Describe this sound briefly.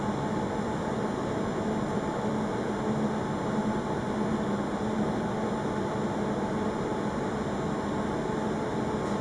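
Steady mechanical hum with a constant hiss, unchanging throughout, with no bird calls.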